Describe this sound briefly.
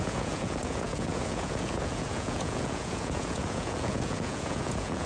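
Downpour: heavy rain falling steadily, with many small sharp drop hits close to the microphone.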